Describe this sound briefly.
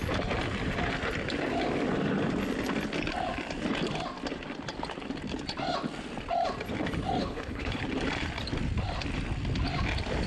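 Scott Ransom mountain bike ridden fast down a rough dirt singletrack, heard from a camera on the rider: a continuous clatter of knocks and rattles from the tyres, chain and suspension hitting roots and rocks, over a rushing hiss from the tyres on dirt. The clatter swells and eases as the trail gets rougher and smoother.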